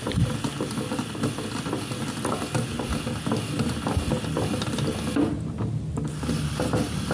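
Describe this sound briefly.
Toy AEG Lavamat washing machine running a wash: the drum turns with water and a cloth sloshing inside, over a steady faint high whine and frequent small gear clicks and knocks. The whine drops out briefly a few times.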